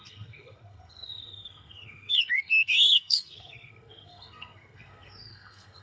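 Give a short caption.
Oriental magpie-robin singing.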